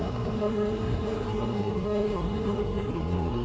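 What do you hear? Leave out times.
Ship's steering gear machinery running: a loud, steady drone of pump motors, with a steady whine of several even tones over a low rumble.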